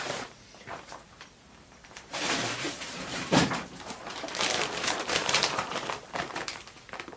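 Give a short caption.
Clear plastic bag crinkling and rustling as it is dug out and handled.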